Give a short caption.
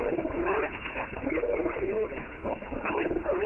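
Common myna calling, a run of low, wavering, bubbling notes in several phrases.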